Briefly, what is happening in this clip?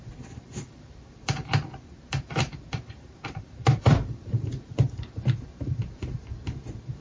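Small screwdriver clicking and tapping on the bottom-cover screws of a Dell Latitude 7480 laptop as they are tightened.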